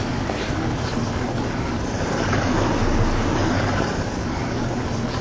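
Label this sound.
traffic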